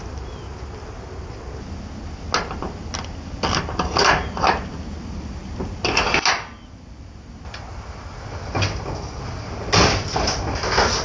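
Metal clicks and clanks of a disc padlock being unlocked and pulled from a steel slide-bolt hasp on a shed door, then a short rattle of the shed's metal roll-up door being pushed open about nine and a half seconds in.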